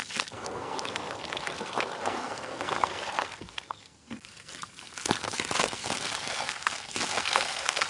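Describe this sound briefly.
A bucket-moulded block of gritty red dirt crumbled by hand and dipped into a tub of water: crunchy crumbling, with a steady pouring and trickling of grains and chunks splashing into the water.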